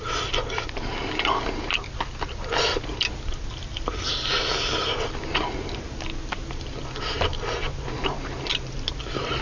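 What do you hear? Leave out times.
Close-miked chewing of mujair (tilapia) fish and rice, with many small sharp mouth clicks and crunches coming irregularly throughout.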